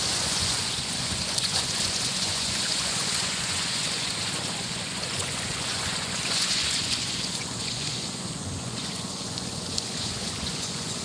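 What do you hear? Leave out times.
Small waves lapping and washing on a pebble-and-sand beach.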